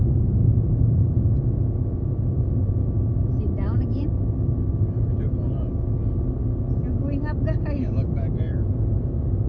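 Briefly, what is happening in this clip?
Steady low rumble of a car's road and engine noise at highway speed, heard inside the cabin, with short bits of voices now and then.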